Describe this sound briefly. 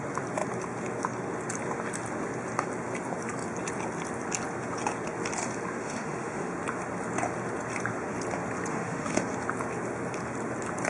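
Norwegian Elkhound puppy chewing raw carrot: a run of irregular, sharp crunches and clicks over a steady background hiss.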